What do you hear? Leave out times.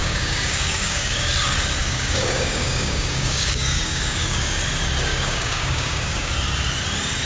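Several Tamiya electric radio-controlled model cars racing on a concrete floor. Their motor and gear whine rises and falls over and over as they accelerate and brake through the corners, over a steady rumble of tyres, with a few sharp clicks.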